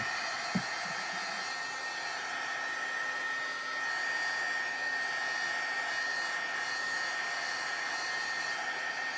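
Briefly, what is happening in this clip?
Craft heat tool (embossing heat gun) blowing steadily, a fan rush with a thin high whine, drying the sprayed Brusho watercolour crystals on the paper.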